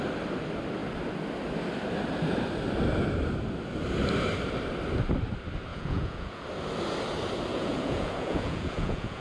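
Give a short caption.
Rough sea surf washing and breaking against a rocky shoreline, a continuous rush that swells louder a few times as bigger waves come in, with wind buffeting the microphone.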